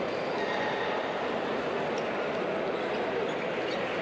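Steady background din of a large table tennis hall: a murmur of many distant voices, with faint clicks of balls from play at other tables.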